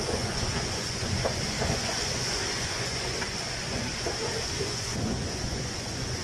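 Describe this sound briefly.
Rain falling steadily in a thunderstorm, a continuous hiss.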